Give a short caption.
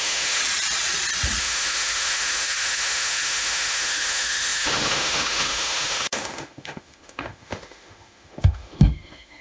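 Several kittens mewing in high, thin, gliding calls.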